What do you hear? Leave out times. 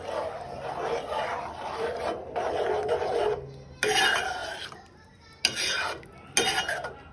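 A spoon stirring and scraping thick curry in a steel pot, in short stretches that start and stop abruptly.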